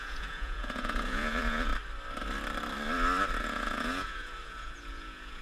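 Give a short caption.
150cc Husqvarna dirt bike engine revving hard and climbing in pitch through several gear changes.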